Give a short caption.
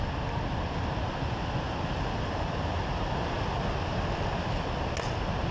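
Steady outdoor hiss.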